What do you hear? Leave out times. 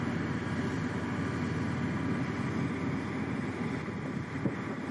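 An engine running steadily, a dense drone with constant humming tones.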